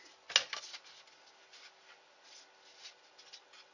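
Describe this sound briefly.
Thin sheet-steel panels of a satellite receiver's case being handled and fitted back together.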